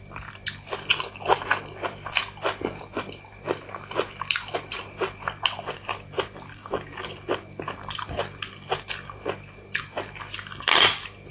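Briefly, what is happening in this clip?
Close-up chewing and biting of raw vegetables.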